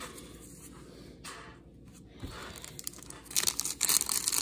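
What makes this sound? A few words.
card pack wrapper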